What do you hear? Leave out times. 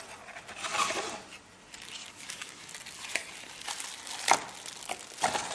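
Clear plastic wrapping crinkling and crackling as it is pulled off a small new instrument gauge, along with a light cardboard box being opened and handled.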